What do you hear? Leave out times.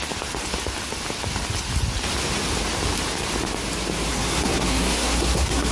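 Rain falling on a wet road and foliage, with many scattered drip ticks.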